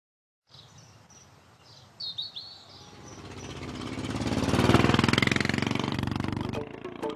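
Birds chirping over faint rural ambience, then a motorcycle engine approaching, growing louder to a peak about four and a half seconds in and fading away as it passes.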